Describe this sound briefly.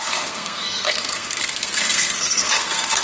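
Brass vessels clinking as rice is scooped and poured between a brass tumbler, plate and tin. Sharp metal clinks come several times.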